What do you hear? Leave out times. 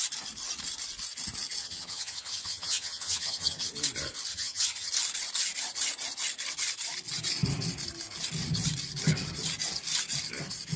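Steel knife blade being stroked back and forth on a whetstone.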